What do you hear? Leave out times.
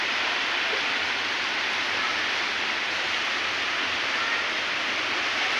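Steady, unbroken rushing noise of heavy rain and floodwater flowing across a flooded street.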